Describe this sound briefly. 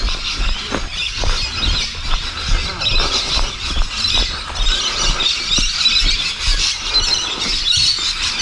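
Birds chirping continuously, with scattered short clicks and a low rumble on the microphone.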